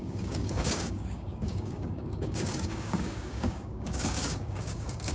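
Cardboard box being set down and its flaps pulled open, with several bouts of rustling and scraping cardboard.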